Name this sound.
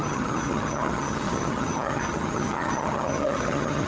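cricket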